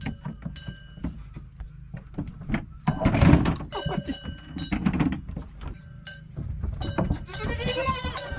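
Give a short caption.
Goats bleating in a pen.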